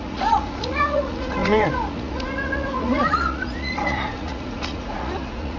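A run of short, high-pitched cries that glide up and down in pitch, over a steady low hum.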